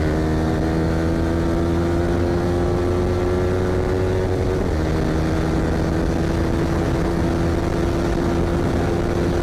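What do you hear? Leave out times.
Yamaha R15M's single-cylinder engine running under way.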